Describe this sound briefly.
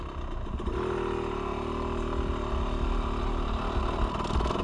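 Two-stroke enduro motorcycle engine ridden on a dirt trail.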